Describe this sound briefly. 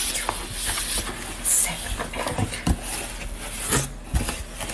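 Cardboard mailing package being handled and torn open by hand: irregular rustling and crackling of paper and cardboard, with several louder crackles scattered through.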